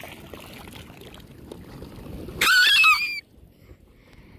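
A bird gives one shrill call with a wavering, gliding pitch, under a second long, about two and a half seconds in, over a faint hiss. The sound cuts off abruptly just after.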